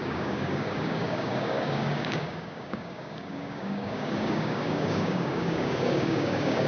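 Road traffic: a steady wash of vehicle noise with an engine hum that swells, dips and swells again, and a light click about two and a half seconds in.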